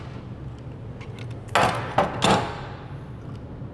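Steel valve-train parts clanking against metal during small-block Chevy cylinder head teardown: three sharp metallic clanks close together about two seconds in, each ringing briefly.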